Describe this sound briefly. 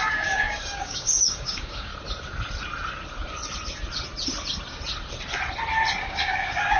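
A crowd of newly hatched chicks peeping continuously in plastic hatchery baskets.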